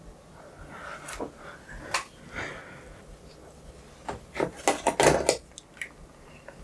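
Handling noises at a desk: scattered small clicks, taps and rubbing, with a cluster of sharper knocks about four and a half seconds in that is the loudest part.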